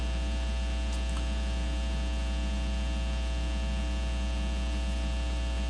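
Steady electrical mains hum: a low hum with a thin buzz of higher overtones, holding level throughout.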